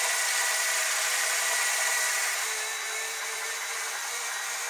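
Belt-driven Chinese mini metal lathe running steadily with a bronze part turning in the chuck: an even motor whine over a high hiss.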